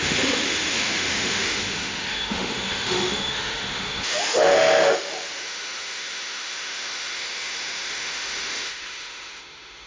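Steam locomotive standing at the platform, hissing steam loudly and steadily until near the end. About four and a half seconds in, a short whistle blast is the loudest sound.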